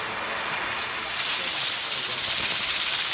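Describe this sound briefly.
Small novelty ground firework hissing as it burns and throws sparks.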